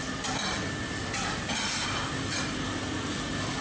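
Restaurant buffet room sound: a few sharp clinks and knocks of dishes and utensils over a steady low hum.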